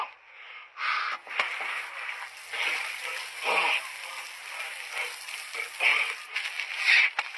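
Shower water spraying and splashing, with several short vocal outbursts over it.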